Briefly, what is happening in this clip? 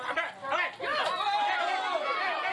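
Several people's voices talking over one another, loud and continuous.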